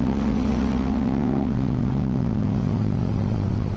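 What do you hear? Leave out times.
KTM 1290 Super Duke R's V-twin engine accelerating hard up through the gears.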